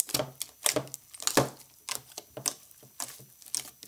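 Hands kneading and squeezing slime in bowls: an irregular run of short wet squelches and clicks, several a second.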